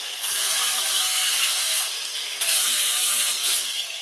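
Angle grinder grinding a steel bracket, with a steady high hiss over the motor's whine that surges as the disc bites the metal. Near the end the grinder is let off and its pitch falls as it winds down.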